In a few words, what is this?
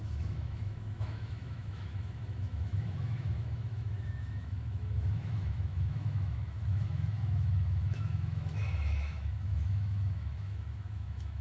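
rumble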